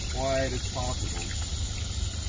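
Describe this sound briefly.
Chorus of insects in the shoreline mangroves: a steady, high-pitched shrill trill with a fine, even pulse.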